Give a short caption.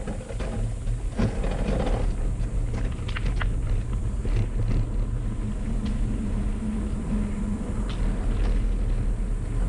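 Schwinn mountain bike rolling along a dirt trail: a steady low rumble of tyres on dirt and wind on the bike-mounted camera.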